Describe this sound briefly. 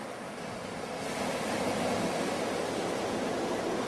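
Sea surf.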